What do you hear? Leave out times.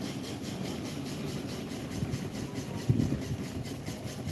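Electric table fan running.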